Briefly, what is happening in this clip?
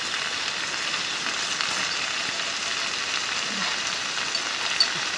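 Nettle leaves sizzling in a pot over a wood fire: a steady hiss.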